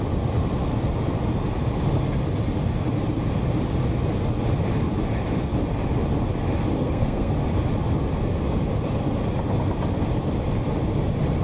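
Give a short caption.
Long freight train of open gondola wagons loaded with containers rolling past at steady speed: a continuous, loud rumble and clatter of wheels on rail.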